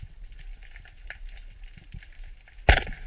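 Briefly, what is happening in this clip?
Underwater sound through a GoPro housing.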